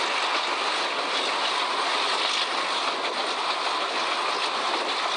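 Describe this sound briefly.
Alco RS-8 diesel locomotive working under power at speed, heard from an open train window: a steady mix of engine, wheel-on-rail and rushing wind noise.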